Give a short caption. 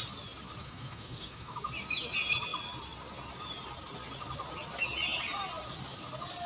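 A steady, high insect chorus.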